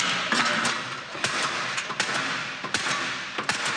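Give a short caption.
A man grunting and breathing hard as he strains through pull-ups, with many sharp knocks and clanks throughout.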